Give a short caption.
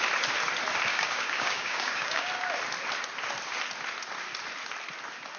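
Audience applauding steadily, with a few short cheers from voices in the crowd rising above the clapping.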